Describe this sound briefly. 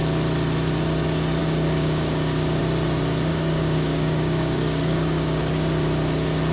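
Portable sawmill's engine running steadily at a constant speed, with an even drone that does not change.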